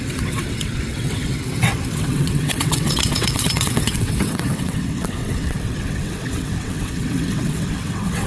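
Rustling and small cracks of movement through woodland undergrowth, with a quick run of clicks and rattles about two and a half to three and a half seconds in, over a steady low hum.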